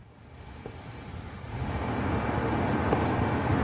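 Jeep Gladiator driving, heard from inside the cab: a low, steady rumble of engine and road noise that fades in from silence over the first two seconds.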